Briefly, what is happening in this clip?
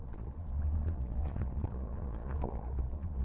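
Dishwasher wash cycle heard from inside the tub: a steady low pump hum under water spraying onto the dishes and splashing against the camera housing.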